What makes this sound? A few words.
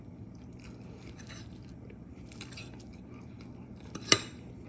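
fork on plate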